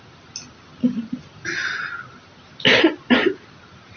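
A man coughing twice, two short coughs about half a second apart near the end, against near silence.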